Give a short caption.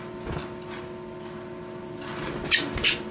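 Pet budgerigars giving a few short, sharp chirps.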